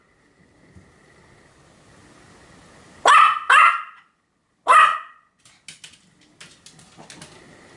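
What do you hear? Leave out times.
Pomeranian barking over and over: short, sharp barks, singly and in quick twos and threes.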